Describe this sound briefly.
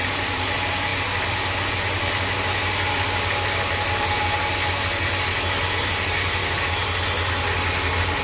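Band sawmill running, its blade cutting lengthwise through a teak log: a steady mechanical noise with a faint steady whine.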